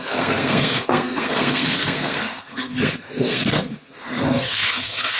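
Fabric rustling as a sleeping bag is squeezed and pulled out of its stuff sack: a continuous run of rustling for about the first half, then three shorter rustles.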